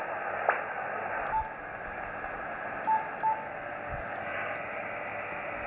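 Yaesu FT-817ND transceiver's speaker giving steady single-sideband receiver hiss with no station on frequency, its HF receive gain set to maximum (255) in the hidden menu. Four short high key beeps sound as the front-panel buttons are pressed, with a single click just under half a second in.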